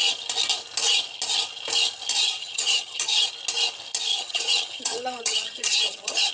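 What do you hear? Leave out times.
Peanuts being stirred as they dry-roast in a kadai.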